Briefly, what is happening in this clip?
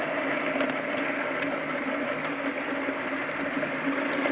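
TT-scale model train running along the track, heard from a camera riding on one of its wagons.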